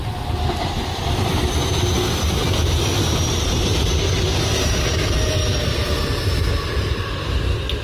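Electric commuter train running past on the track: a steady rumble of wheels on rail, with a faint motor whine that falls slowly in pitch.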